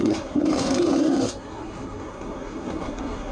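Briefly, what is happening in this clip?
Dirt bike engine running on a trail ride, with the revs rising in short throttle bursts several times.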